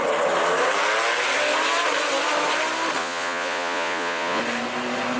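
A twin-turbo Lamborghini Huracán V10 and a Porsche 911 Turbo S twin-turbo flat-six launching together and accelerating hard down a drag strip. The engine notes climb in pitch through the gears, dropping at each upshift.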